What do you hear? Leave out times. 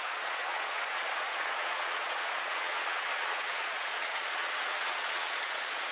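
Steady rush of a headwater stream pouring over boulders in small cascades.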